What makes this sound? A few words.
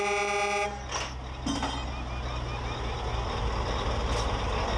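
semi truck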